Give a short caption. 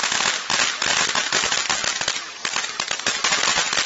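Consumer ground fountain firework spraying sparks.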